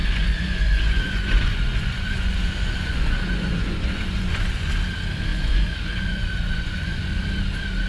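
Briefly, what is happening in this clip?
Motorcycle engine running at low town speed, heard from the rider's own bike with a heavy low rumble of wind and road noise on the microphone.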